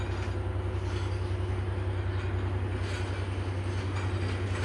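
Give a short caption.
Freight train hauled by diesel locomotive D-2351 running by with a steady low rumble.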